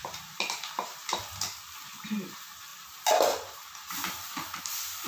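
Shrimp scraped out of a plastic bowl into a hot nonstick frying pan of broccoli and bell pepper, then stirred with a plastic slotted turner: quick scrapes and taps on the pan, one louder clatter about three seconds in, and the vegetables sizzling underneath.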